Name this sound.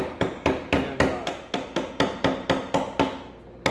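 hammer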